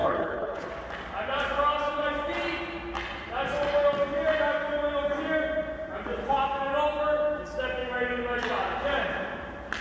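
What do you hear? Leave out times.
A man talking through most of it, broken by several sharp knocks of a hockey stick striking a puck on the ice.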